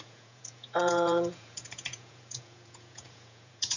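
Typing on a computer keyboard: scattered light key clicks, with a louder cluster near the end. About a second in, a person's voice gives a short held hum lasting about half a second.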